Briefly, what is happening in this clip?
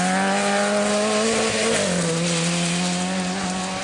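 Peugeot 205 Rallye rally car's engine running hard at high revs.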